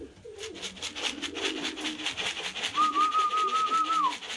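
Racing pigeons cooing in the loft, low rolling coos over a fast, even run of light tapping. About three seconds in, a steady whistle is held for about a second and drops away at its end.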